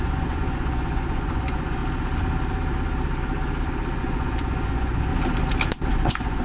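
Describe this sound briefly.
Motor boat's engine running steadily at a constant low hum.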